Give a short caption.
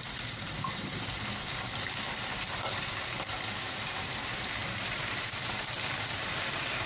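Briouats (filled pastry triangles) frying in hot oil in a stainless steel pot over medium heat: a steady sizzle with occasional sharp crackles. The sizzle grows a little louder as more pastries are lowered in one by one.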